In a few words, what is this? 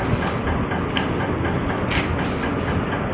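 machine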